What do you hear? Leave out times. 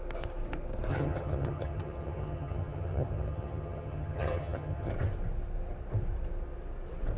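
JR 415 series electric train pulling out of a station and picking up speed, heard from inside the carriage.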